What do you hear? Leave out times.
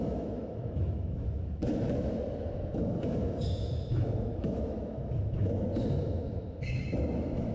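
A racketball rally.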